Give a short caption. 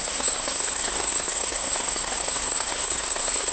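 Steady hiss of static from the 1.2 GHz analog video link's audio channel, with a constant thin high-pitched whine on top. It stays unchanged in level while the throttle drops.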